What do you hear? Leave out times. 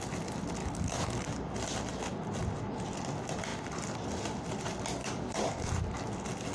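Crinkly blue cellophane gift wrap being crumpled and pulled open by hand: a continuous crackling, dense with sharp crackles.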